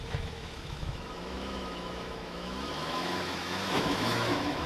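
Suzuki Ignis engine revving under load as the car climbs a steep dirt bank, its note wavering in pitch through the middle of the climb.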